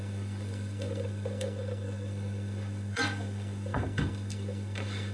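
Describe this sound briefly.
A wooden spoon knocking against a stainless steel pot and a metal mesh strainer while lor cheese curds are ladled out to drain from the whey: several separate knocks.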